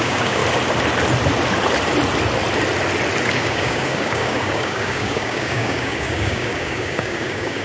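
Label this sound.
stream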